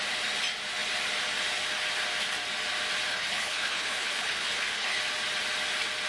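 Homemade sawmill machine running steadily between cuts, a constant mechanical hum with a few steady tones. It dips briefly about half a second in.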